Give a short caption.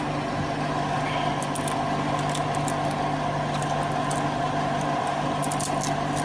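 Kitchen exhaust fan running with a steady hum.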